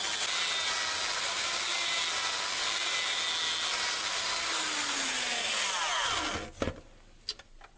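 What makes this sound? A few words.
electric drill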